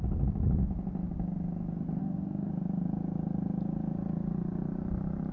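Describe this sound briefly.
Classic Vespa scooter's two-stroke single-cylinder engine running steadily on the road. It is running in a newly fitted IDP cylinder.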